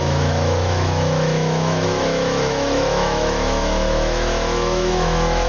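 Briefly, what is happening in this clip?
Chevy 454 big-block V8 with port fuel injection running under load on an engine dynamometer, its revs climbing steadily through a power pull.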